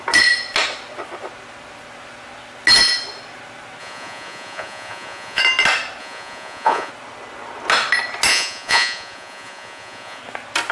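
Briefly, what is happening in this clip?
Half-inch aluminium plate and metal spacer blocks being set down and positioned in a horizontal bandsaw's vise: a series of sharp metallic clinks and clanks, some ringing briefly.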